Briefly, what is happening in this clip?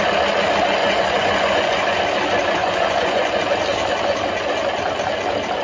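Homemade steam-driven engine running and spinning an alternator through a flat belt, giving a steady mechanical whir.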